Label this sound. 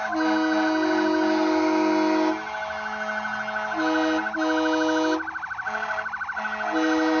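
siren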